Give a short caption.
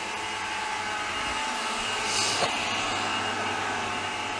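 Electric food processor running steadily, its blade churning a thick dip loosened with tahini and olive oil, with a few small clicks.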